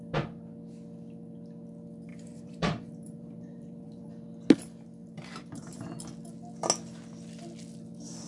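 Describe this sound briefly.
A hand mixing fenugreek leaves, chopped onion and gram flour in a stainless steel bowl: soft rustling with scattered sharp knocks and clinks against the bowl.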